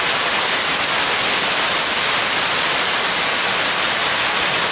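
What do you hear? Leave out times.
Steady, dense rain sound: an even hiss of many drops that does not change.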